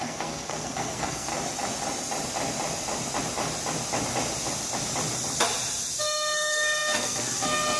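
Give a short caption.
Engine of a Donggwang DK-HM250 tracked aerial work platform running steadily.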